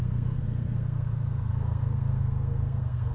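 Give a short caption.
Polaris RZR side-by-side's engine running steadily while driving along, an even low drone with little change in speed.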